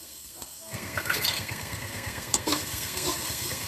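Sliced onions, garlic and whole spices frying in oil in a large metal kadai (wok), stirred with a metal spatula that scrapes and clicks against the pan. The stirring and sizzling pick up about a second in.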